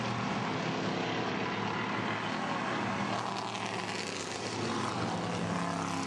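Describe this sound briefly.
Hobby stock race cars' engines running hard around a paved oval, several cars' engine notes overlapping.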